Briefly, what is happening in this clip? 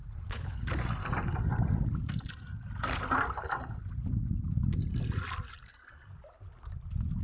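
Choppy sea water sloshing and splashing against the hull of a small fishing boat.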